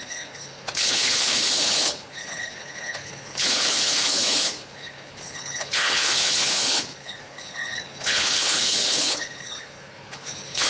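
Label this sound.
leek peeling machine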